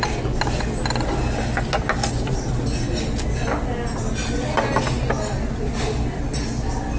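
Scattered sharp clicks and clinks as a glass salt shaker is picked up off the table and shaken over a plate of food, over a steady low room hum.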